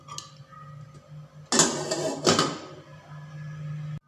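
A glass pot lid being handled and set onto a metal cooking pot, with two short clattering knocks a little under a second apart, about two seconds in. A faint steady low hum runs underneath.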